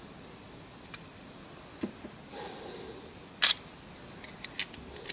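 Scattered small clicks and taps of plastic parts and tweezers as the Sony Rolly's gear housing is handled: a sharp click about a second in, a soft rustle, a louder click a little past halfway, and a run of light ticks near the end.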